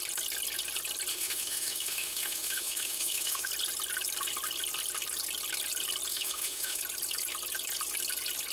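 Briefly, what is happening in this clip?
Steady trickling and dripping of aquarium water, with fine crackles of splashing, unchanging throughout.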